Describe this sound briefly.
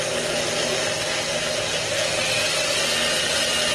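Electric drill running at a steady speed, spinning a power-tool motor armature while a file edge is held against its badly worn copper commutator to re-true the surface, with a thin high whine that wavers slowly in pitch.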